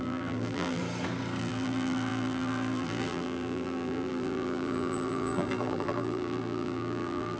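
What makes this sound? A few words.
food processor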